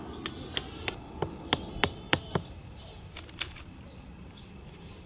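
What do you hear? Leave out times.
The back of a cleaver knocking thin bamboo stakes into sandy soil: a run of sharp taps.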